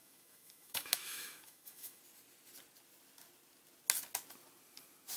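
A plastic Blu-ray case being slid out of its cardboard slipcover and handled: sharp clicks about a second in and again around four seconds in, each with a short scraping rustle, and another rustle near the end.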